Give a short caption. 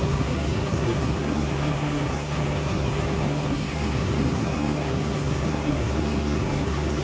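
A motorized outrigger banca's engine running steadily under way, heard on board as an even drone with a steady hiss over it.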